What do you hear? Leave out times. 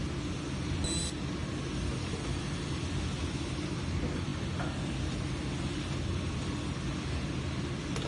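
Handheld 1000 W fiber laser welder firing short tack welds on 2 mm stainless steel plate.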